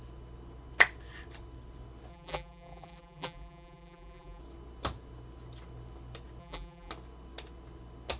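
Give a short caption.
Baseball trading cards being handled and sorted on a table: scattered taps and clicks as cards and small stacks are set down.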